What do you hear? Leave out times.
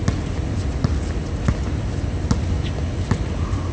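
Basketball being dribbled on an outdoor hard court.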